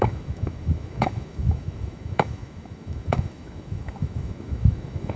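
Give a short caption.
Someone handling a large fish on the ice: irregular low thumps and rustling.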